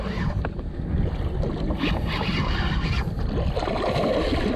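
Water sloshing and splashing around a small fishing boat, with a few light knocks, while a hooked redfish is fought near the boat; the splashing grows busier about three and a half seconds in.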